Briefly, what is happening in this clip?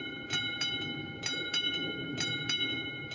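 Level-crossing warning bell of an AŽD 71 crossing ringing with evenly repeated strikes that each ring on, signalling an approaching train. A low rumble runs underneath.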